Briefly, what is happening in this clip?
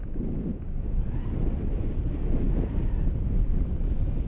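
Wind from a tandem paraglider's flight rushing over a selfie-stick camera's microphone.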